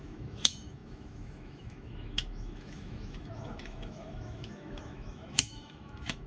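Folding pruning saw handled on its pivot, giving four sharp metallic clicks of the blade and its lock, the loudest about half a second in and again near the end.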